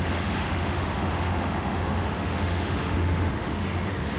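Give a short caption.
Diesel locomotive sound running steadily under power: an even, continuous low drone with rail noise, with no change in engine pitch.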